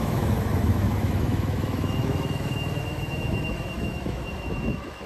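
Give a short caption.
Military helicopter flying overhead, its rotor beating and engine running loudly.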